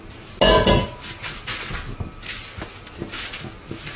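A metal cooking pot clanks once on a gas stove, ringing briefly, followed by a few lighter knocks and clinks.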